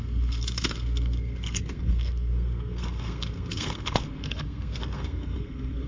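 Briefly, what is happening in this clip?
Steady low rumble of wind on the microphone, with scattered bursts of rustling and crackling.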